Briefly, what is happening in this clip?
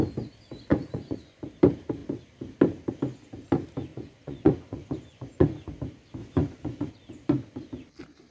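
Dhyangro, a shaman's frame drum, beaten with a stick in a steady rhythm.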